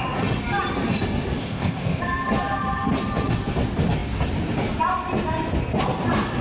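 Passenger train coaches rolling slowly through a station over rail joints and points: a steady rumble with irregular clattering knocks of the wheels, several a second.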